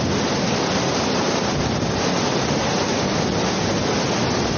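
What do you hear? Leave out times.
Steady rushing of a waterfall: an even, unbroken wash of falling water.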